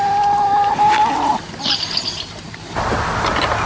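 A chicken giving one long, steady call lasting about a second and a half, followed by a brief high chirp. From about three seconds in, a steady outdoor hiss takes over.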